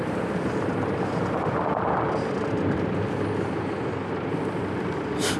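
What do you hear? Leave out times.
Steady road and engine noise of a car being driven, heard from inside the cabin.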